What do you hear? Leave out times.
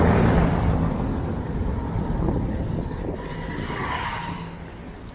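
A motor vehicle passing by.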